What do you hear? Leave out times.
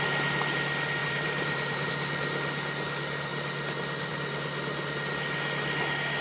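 Tractor engine running steadily to drive a tubewell turbine pump, a constant hum with a thin high whine, over the rush of water gushing from the discharge pipe into a pit.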